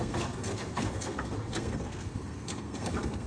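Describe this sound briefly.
Automated side-loader garbage truck working a curbside cart: the engine and hydraulics run steadily.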